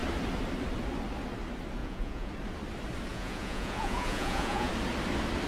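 Snowstorm wind blowing hard: a dense, steady rushing noise with a deep rumble underneath. About four seconds in, a faint wavering howl joins it.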